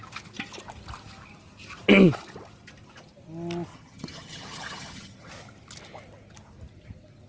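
Muddy water splashing and trickling as hands work through a shallow pool and in a water-filled metal pot while catfish are caught by hand. About two seconds in comes a short, loud cry that falls steeply in pitch, and just before the four-second mark a brief steady hum.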